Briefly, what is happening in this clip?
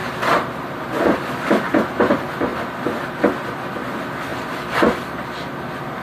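Irregular short knocks, clacks and rustles of things being handled in a kitchen, about a dozen in all.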